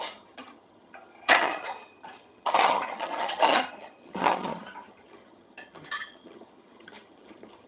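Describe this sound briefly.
Kitchen utensils and measuring cups clattering as a drawer is rummaged through, in several rattling bursts.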